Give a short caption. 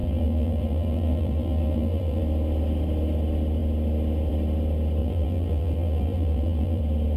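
Steady drone of a high-wing single-engine light aircraft's piston engine and propeller in flight, heard inside the cockpit, with a strong low hum and no change in pitch.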